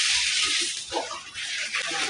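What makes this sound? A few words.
pouring water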